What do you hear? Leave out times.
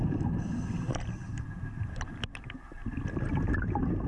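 Muffled water noise picked up by a camera held underwater.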